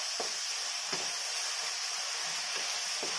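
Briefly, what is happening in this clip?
Paneer and vegetables sizzling in a non-stick kadai while a spatula stirs them, knocking and scraping against the pan many times.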